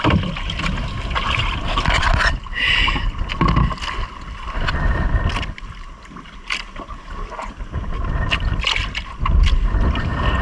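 Water sloshing and knocking in a small outrigger boat's hull, with two loud knocks about two and three and a half seconds in.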